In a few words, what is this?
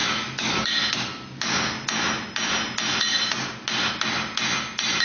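hammer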